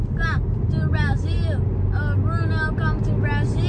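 Steady low rumble of a moving car heard from inside the cabin, with a child's voice talking over it.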